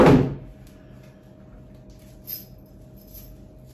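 A cardboard shipping box being put down with a loud scraping thud lasting about half a second, followed by a few light clicks and rustles of handling.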